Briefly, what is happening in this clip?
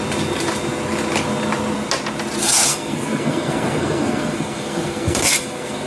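WOXCKER L8 20 W diode laser cutter running a cutting job on cardboard. Its air-assist pump hums steadily, and the stepper motors whine in rising and falling glides as the laser head travels.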